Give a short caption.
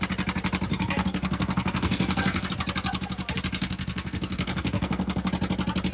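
Engine of a wooden river boat running steadily under way, a low hum with a fast, even beat that does not change.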